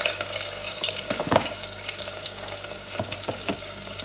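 Lumpia, still slightly frozen, frying in hot oil in a deep steel pot: a steady crackling sizzle, with a few light knocks about one and a half seconds in and again near the end.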